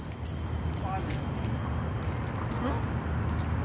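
Steady low outdoor rumble on the phone's microphone, with faint brief voice murmurs now and then.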